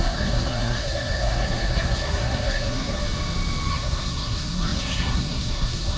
宋屋公園, Pingzhen Dist. - Next to the park
Next to the park, Cicada cry, birds sound, traffic sound, Selling vegetables and women
Pingzhen District, Taoyuan City, Taiwan, 28 July, 08:11